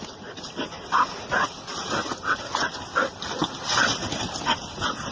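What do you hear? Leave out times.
Puppy whimpering in short, repeated squeaks, with brief rustles and clicks from dry leaves underfoot.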